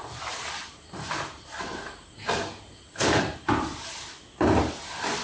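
A cloth wiping the inside of a plastic tub: a handful of faint, short rubbing strokes, most of them in the second half.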